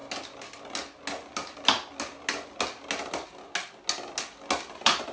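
Floorball stick blade tapping and dribbling a plastic floorball on a laminate floor: a rapid, irregular run of light clicks, several a second, with a few louder knocks.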